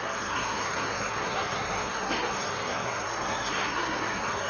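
Steady night chorus of crickets and other insects, an even background hum with no distinct events.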